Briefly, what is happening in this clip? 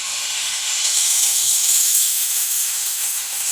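Jalebi batter frying in hot oil in a pan.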